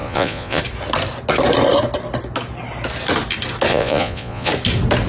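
A marble rolling down a homemade run of paper and cardboard chutes, clattering as it goes, with a string of clicks and knocks as it drops from ramp to ramp and a longer rolling rattle about two seconds in.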